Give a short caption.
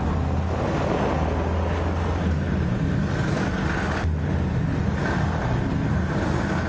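Small engine of an Argo-based replica tank running steadily as the tank drives slowly on rubber tracks.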